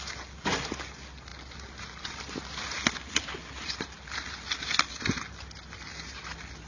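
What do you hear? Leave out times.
Clear plastic bags crinkling and rustling as they are handled and opened, with irregular small clicks and knocks of the metal button badge parts inside.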